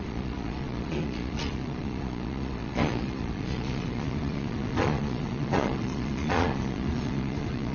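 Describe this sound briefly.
A concrete-block (batako) making machine running with a constant low mechanical hum.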